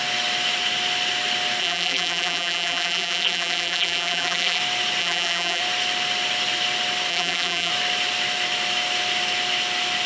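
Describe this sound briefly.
Milling machine spindle running with a boring head cutting the bore of a cast-iron bearing block, a steady machining sound.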